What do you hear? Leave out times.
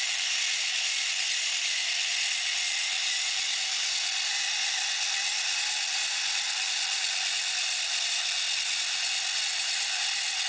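Drive and chipboard-block tracks of a prototype model crawler tractor running steadily as it crawls: a continuous mechanical running noise at an even level.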